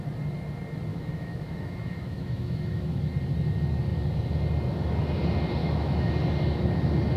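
Airbus A320-232's IAE V2500 turbofan engines running with a steady whine over a low rumble, growing louder from about two and a half seconds in as power comes up for takeoff.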